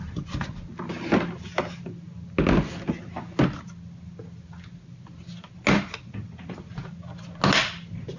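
Hard plastic socket-set carrying case being handled and turned over on a wooden floor: a string of knocks and thunks, the two loudest about five and a half and seven and a half seconds in.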